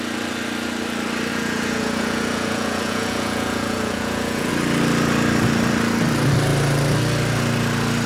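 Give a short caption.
Portable Honda EG2500 generator's engine running after a cold start; the owner says the choke is why it isn't running smoothly.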